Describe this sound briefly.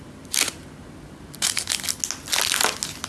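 Shiny plastic candy wrappers crinkling as individually wrapped cough drops are picked up and handled, in four bouts of crackling with quiet pauses between them.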